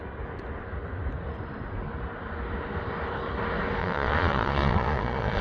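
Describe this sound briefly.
Rear-engined regional jet on landing approach, its turbofan engines growing steadily louder as it closes in low overhead.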